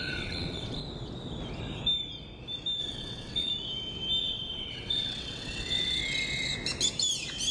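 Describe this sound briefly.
A chorus of several birds calling at once.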